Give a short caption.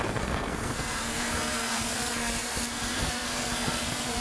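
Steady hum of a camera drone's motors and propellers, its pitch shifting slightly and its upper tones fading out and back a few times, with wind buffeting the microphone.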